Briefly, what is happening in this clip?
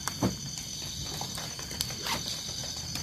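Steady high-pitched chorus of night insects, with a few soft rustles and knocks from handling gear and stepping on the forest floor.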